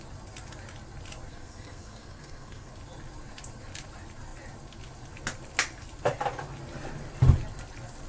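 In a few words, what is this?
frying eggs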